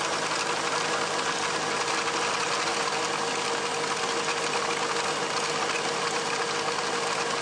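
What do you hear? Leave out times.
Tractor engine running steadily with a Kobashi GAIA XRS751 levee coater working the paddy levee, its rotor churning soil.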